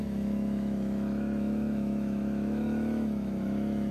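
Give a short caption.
ATV engine running as it pushes snow with a front-mounted plough blade.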